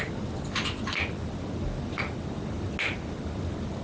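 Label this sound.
finger snap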